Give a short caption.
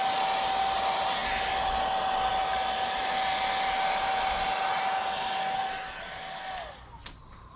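Conair hand-held hair dryer running steadily, blowing on fresh airbrush paint to dry it, with a steady high whine over the rush of air.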